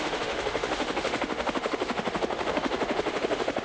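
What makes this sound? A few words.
helicopter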